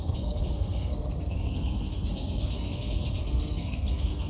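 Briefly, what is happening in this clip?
Dawn chorus: many songbirds singing at once, their songs overlapping into a steady high twittering, over a low steady rumble.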